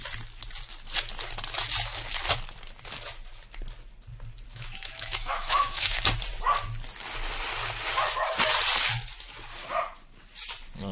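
Shiny trading-card pack wrappers crinkling and tearing open by hand, in repeated bursts of rustling, busiest and loudest from about five and a half to eight and a half seconds in.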